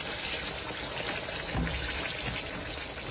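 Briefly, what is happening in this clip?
Hot oil in a wok sizzling steadily as breaded mini sweet peppers deep-fry, an even hiss with a few faint ticks.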